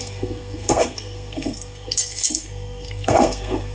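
Two metal forks pulling apart chunks of canned stewed pork in a bowl: wet squelching of the meat with a few short clicks and scrapes of the forks, about three times.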